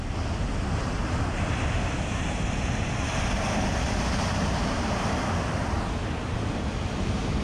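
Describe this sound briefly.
Moderate sea surf on a pebble beach: waves rolling in and breaking, the rush of water swelling and easing with each wave. Wind buffets the microphone as a low rumble underneath.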